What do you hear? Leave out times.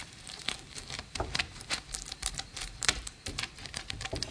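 A few sharp crinkles of a cheese wedge's foil wrapper being peeled.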